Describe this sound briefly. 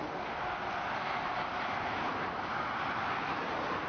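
Motorway traffic: lorries and cars driving past, a steady roar of tyres on the road that swells and dips as each vehicle passes.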